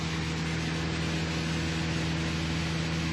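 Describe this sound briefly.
Cessna 172's single piston engine and propeller droning steadily in flight, heard inside the cabin with a constant rush of wind noise.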